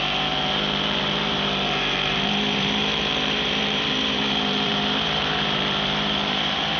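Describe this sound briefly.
Sears Elgin 2.5 hp single-cylinder two-stroke outboard motor running steadily in a test tank, starting and running fairly well on a fuel tank hooked up above it.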